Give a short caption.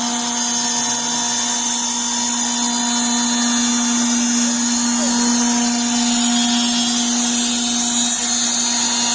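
9015 wood CNC router's spindle running at speed with a steady whine as its bit cuts a shape into a wooden board.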